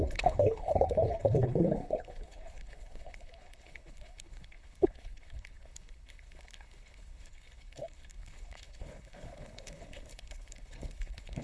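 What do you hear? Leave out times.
Sea water heard through an underwater camera while snorkeling.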